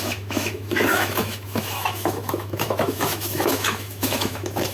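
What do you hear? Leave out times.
Cardboard box, paper insert and plastic wrap being handled and opened: irregular rustling, scraping and small knocks, over a steady low hum.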